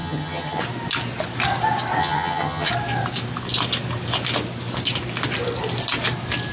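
Close-up wet chewing and lip smacks from eating saucy chicken barbecue and rice by hand, with several sharp mouth clicks over a steady low hum. A faint rooster crow sounds in the background about one and a half seconds in.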